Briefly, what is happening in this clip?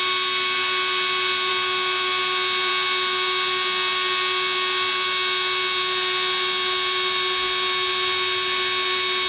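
Small high-speed electric milling spindle on an industrial robot arm, running with a steady high whine.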